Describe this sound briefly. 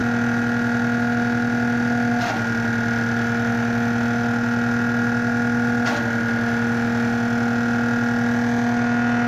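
Mahindra 215 mini tractor's diesel engine running steadily under load, driving a PTO-powered shredder that is chopping dry palm fronds. A few sharp knocks break in along the way.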